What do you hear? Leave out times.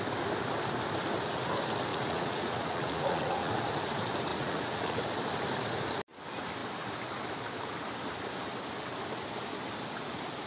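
Shallow stream water rushing steadily over stones.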